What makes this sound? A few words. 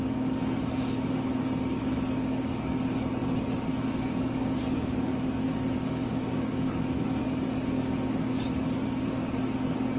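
hum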